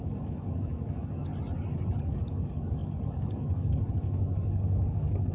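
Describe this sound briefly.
Steady low rumble of a car's engine and tyres on the road, heard from inside the cabin while driving.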